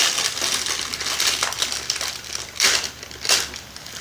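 Crinkling and rustling of the kite's plastic wrapping as it is handled and pulled open, with two sharper crackles about two and a half and three and a half seconds in.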